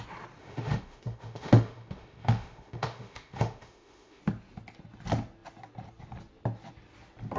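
A cardboard shipping box being opened by hand: a series of short, sharp scrapes and knocks of cardboard and tape, the loudest about one and a half seconds in.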